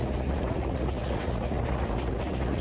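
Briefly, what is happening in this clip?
Steady wind rushing over the microphone mixed with the low rumble of a moving passenger train.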